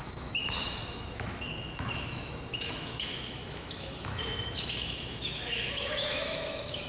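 Basketball game on a hardwood gym floor: a ball bouncing and many short, high sneaker squeaks as players cut and stop, with players' voices.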